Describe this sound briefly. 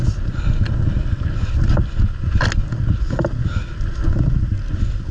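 Wind buffeting an action camera's microphone during a mountain bike descent, a constant low rumble that rises and falls.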